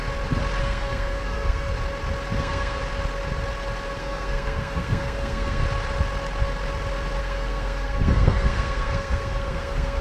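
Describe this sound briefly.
John Deere 750L dozer's diesel engine idling steadily, with a steady whine over a low rumble.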